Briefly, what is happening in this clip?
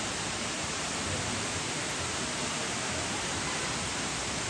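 A steady, even rushing hiss with no breaks or distinct events.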